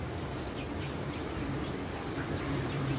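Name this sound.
vehicle engine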